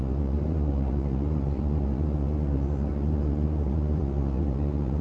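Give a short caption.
Steady, loud roar of a Boeing 737-800 in flight heard from inside the cabin: the CFM56-7B engines and the air rushing past the fuselage.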